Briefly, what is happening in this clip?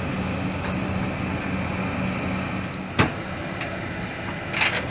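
Steady mechanical hum over a bed of even background noise.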